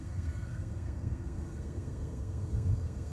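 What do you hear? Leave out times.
Steady low rumble of a car's road and engine noise heard from inside the moving car.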